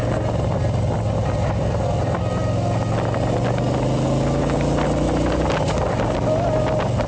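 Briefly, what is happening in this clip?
Touring motorcycle engine running steadily on the move.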